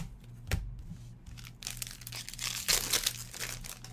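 Trading cards being handled and sorted by hand: two light clicks early on, then a crinkling, rustling shuffle through the last two seconds.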